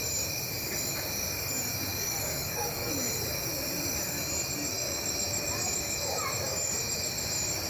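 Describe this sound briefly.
Night insect chorus of crickets and cicadas: steady high-pitched trilling.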